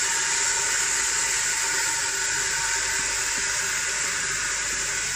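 Caramelized onions and crushed cumin seeds sizzling in a hot stainless steel pot: a steady hiss.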